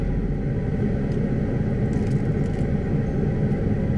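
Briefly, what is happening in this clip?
Vehicle engine idling steadily, heard from inside the cab.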